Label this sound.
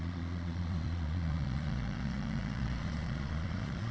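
backhoe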